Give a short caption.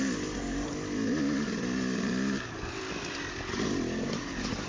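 Yamaha YZ250 two-stroke dirt bike engine under way.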